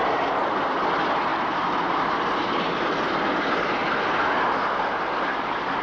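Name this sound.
steam locomotive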